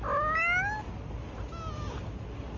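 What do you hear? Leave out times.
A cat meowing.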